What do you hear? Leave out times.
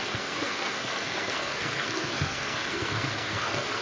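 Steady rush of running water.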